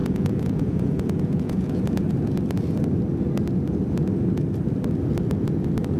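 Steady low rushing cabin noise of a passenger airliner in flight, with a faint steady hum joining about halfway through and scattered light clicks.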